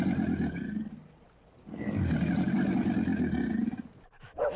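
Two long crocodile growls of about two seconds each, with a pause between them; then, about four seconds in, a puppy barking and yipping in quick short yaps.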